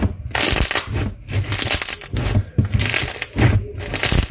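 Pink slime loaded with foam beads being squeezed and kneaded by hand, giving a short burst of crackling with each squeeze, about six in all.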